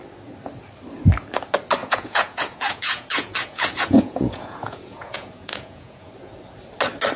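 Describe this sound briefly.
A dog licking and lapping close to the microphone.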